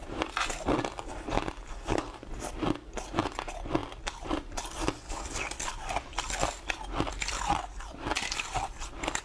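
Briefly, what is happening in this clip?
Close-miked crunching and chewing of shaved ice in the mouth, many crisp crunches in quick succession.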